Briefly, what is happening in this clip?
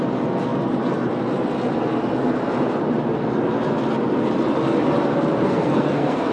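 NASCAR Cup Series stock cars' V8 engines running at racing speed on track: a steady, dense engine drone with the pitch gliding up and down.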